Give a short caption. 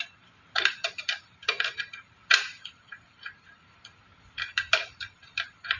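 A 10 mm open-end wrench clicking and tapping against a nut on an electric scooter's front drum-brake arm as it is worked loose. The clicks come in quick irregular runs, with short pauses.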